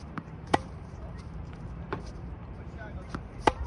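Tennis balls being hit with a racket and bouncing on a hard court: sharp pops, the two loudest about three seconds apart, with fainter ones between.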